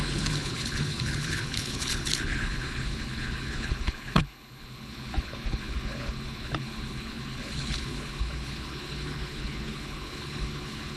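Jet boat's engine running steadily under way, with rushing wind and water noise over it. A single sharp knock about four seconds in is followed by a brief dip in the sound.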